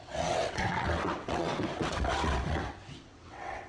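Boerboel mastiff growling and grunting in rough play, a run of loud bursts with a few knocks of bodies colliding, fading to one quieter growl near the end.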